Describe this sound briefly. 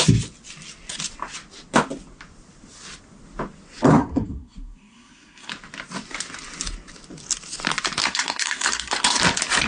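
Plastic packaging being handled.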